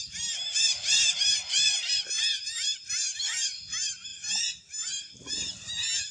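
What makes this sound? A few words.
animal calls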